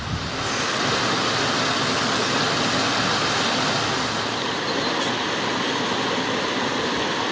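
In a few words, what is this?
bird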